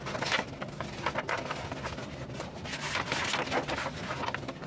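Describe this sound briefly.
Paper pages of a handmade photobook turned by hand one after another: rustling paper and many quick, sharp flicks at an uneven pace.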